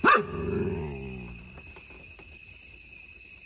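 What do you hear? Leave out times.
A dog barking at night.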